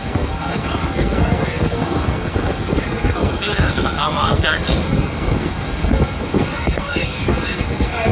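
Cabin noise inside an AC sleeper bus running at highway speed: a steady low drone of engine and tyres on the road, with occasional knocks and rattles from the body. Voices come through briefly about halfway through and near the end.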